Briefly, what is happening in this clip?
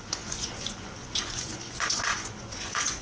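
Eating sounds of rice and fish curry eaten by hand.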